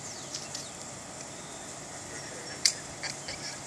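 Backyard ambience: birds chirping, with a few short sharp high chirps near the end, over a steady low hum.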